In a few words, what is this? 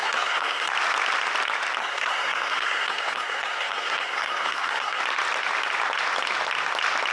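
applause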